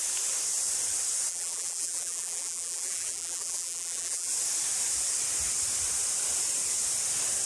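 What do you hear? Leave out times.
Cicadas chorusing: a steady, unbroken high-pitched hiss.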